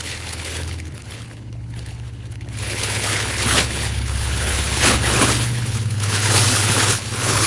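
Tissue paper rustling and crinkling as it is pulled and crumpled by hand, louder and busier from about two and a half seconds in.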